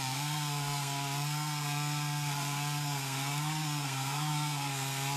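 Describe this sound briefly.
Two-stroke chainsaw with a long bar running at full throttle while cutting through the trunk of a large tree, its engine note holding steady under load.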